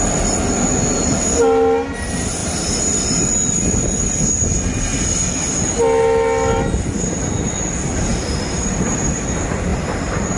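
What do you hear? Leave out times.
A pair of diesel locomotives hauling a loaded coal freight train past.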